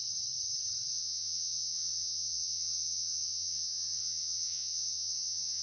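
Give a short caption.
Insect chorus droning loudly and steadily at a high pitch, with a weaker low hum beneath and no breaks.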